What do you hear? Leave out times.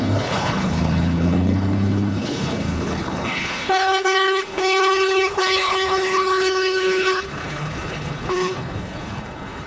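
Heavy trucks' diesel engines run past at close range, their pitch rising and falling through gear changes.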